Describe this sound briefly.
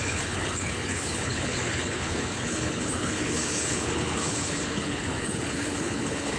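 Amtrak Superliner bi-level passenger cars rolling slowly past on steel wheels, a steady rumble of wheels on rail.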